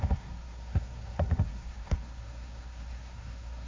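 A handful of short clicks and taps at the computer as the web page is scrolled down: a quick cluster at the start, then a few single clicks over the next two seconds, over a steady low hum.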